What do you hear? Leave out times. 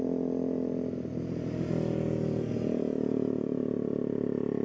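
Small camera drone's propellers whining loudly as it spins up and flies.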